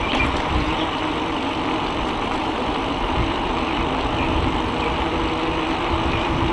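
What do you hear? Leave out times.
Mountain bike rolling steadily on asphalt.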